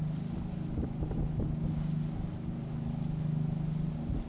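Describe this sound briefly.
Grand Banks 49 trawler's diesel engines droning steadily under way, with a slow throb, over the rush of the churning wake and wind on the microphone.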